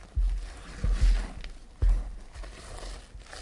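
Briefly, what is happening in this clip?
Silicone spatula folding almond flour and powdered sugar into meringue in a glass bowl: irregular soft scraping and squishing strokes against the glass, with a few dull bumps.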